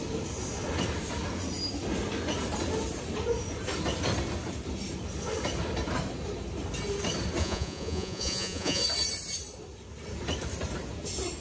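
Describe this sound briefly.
Freight cars, mostly covered hoppers, rolling past on steel rails.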